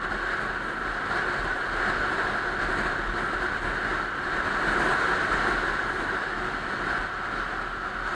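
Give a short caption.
Steady rush of wind over the microphone and road noise from a camera on a vehicle moving through traffic, without a clear engine note.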